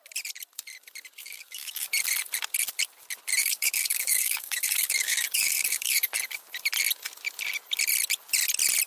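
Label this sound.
pen on paper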